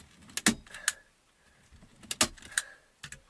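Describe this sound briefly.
Hand staple gun snapping as birch bark is stapled to a log cabin ceiling.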